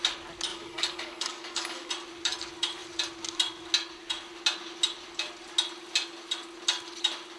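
Ski chairlift running: rhythmic clicking, about three clicks a second, over a steady hum.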